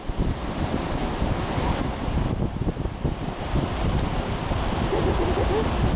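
Ocean surf breaking and washing up the shore in a continuous rush, with wind buffeting the microphone.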